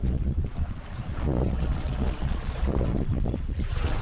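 Wind buffeting the microphone on the deck of a sailboat under sail: a heavy low rumble that swells and eases with the gusts.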